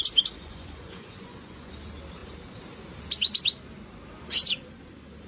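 A small songbird chirping in three short bursts over a steady low hiss. The first burst is a quick run of about five notes, the second is four quick notes about three seconds in, and the third is a single call sweeping downward near the end.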